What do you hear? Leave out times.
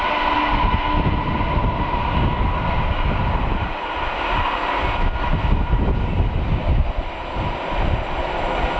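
Train passing at the station.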